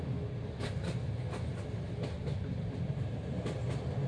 West from Lembork - train passing
(binaural) train stopped in order to let an other train pass. it went by like a flash. the train i was on slowly starts to roll towards the station.
14 August 2014, 23:22